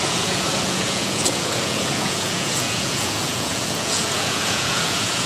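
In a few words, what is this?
street traffic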